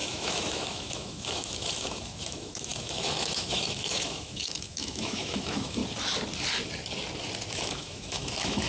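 Hands handling a bird's nest fern's root ball and leaves: irregular rustling and crackling of leaves, roots and potting soil.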